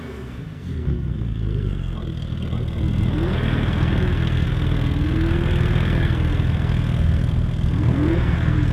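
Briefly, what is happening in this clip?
Turbocharged Lexus SC300 revving on the line, alongside a tuned Porsche 991 Turbo. After a steady idle it gives a run of sharp pops and bangs typical of anti-lag.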